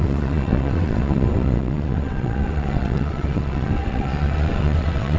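Steady low rumble from riding in a sky ride gondola: wind buffeting the microphone together with the car's running along its cable.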